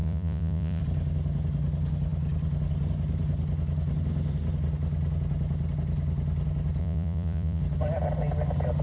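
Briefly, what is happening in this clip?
Polaris RZR side-by-side engine running at low speed while crawling a rocky trail.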